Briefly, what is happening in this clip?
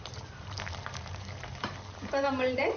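Bread-and-poha vada deep-frying in hot oil in a wok: a steady sizzle with fine crackling.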